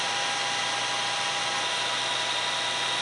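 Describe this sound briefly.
Metal lathe running steadily while a carbide tool turns down a metal bar: an even hiss with a few faint, steady whining tones.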